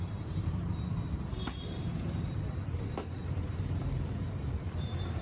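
Steady low rumble of road traffic, with two sharp clicks about a second and a half apart.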